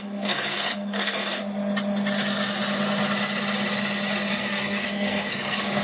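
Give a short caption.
Wood lathe motor running with a steady hum while a turning tool cuts a large spinning log.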